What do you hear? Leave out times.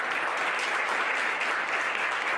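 Audience applauding.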